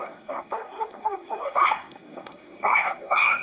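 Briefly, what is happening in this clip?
Newborn puppies squeaking and whimpering in short, quick, pitch-bending cries while they nurse at their mother's teats.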